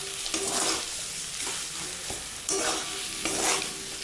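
Flat steel spatula scraping and turning a spiced potato-and-cauliflower mixture in a steel kadhai, with several sharp scrapes against the pan over a steady frying sizzle.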